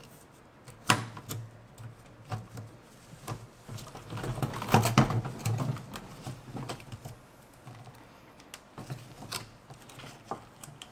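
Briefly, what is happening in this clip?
Irregular clicks, knocks and rattles of hard plastic as the fuel pump module is handled in the fuel tank's opening and its fuel-line connectors are worked loose, with short flurries of clicking now and then.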